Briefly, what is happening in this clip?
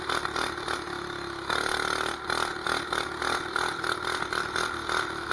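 Mini bike's 212 cc single-cylinder engine running under way.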